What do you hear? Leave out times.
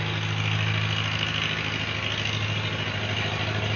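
Hot oil sizzling and bubbling as battered banana fritters deep-fry in a wok, over a steady low motor hum that runs throughout.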